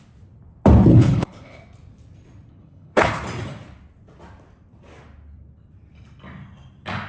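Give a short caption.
Rubbish and debris being thrown down and cleared out of a room: a run of sudden crashes and thuds.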